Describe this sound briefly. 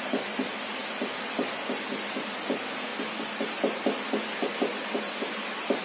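Marker pen tapping and scraping on a whiteboard as symbols are written.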